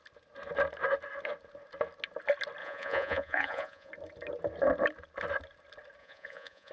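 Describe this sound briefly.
Water sloshing and bubbling around an underwater action camera, over a faint steady hum.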